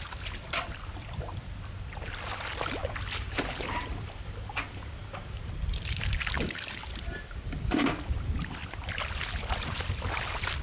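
Splashing and sloshing of shallow muddy water as a person wades and reaches into it by hand, in irregular bursts. A sharper, louder hit comes about eight seconds in. Wind rumbles on the microphone underneath.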